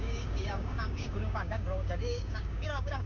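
Men talking inside a moving car's cabin, over a steady low drone of engine and road noise.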